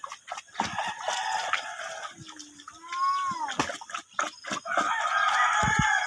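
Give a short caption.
Chickens calling.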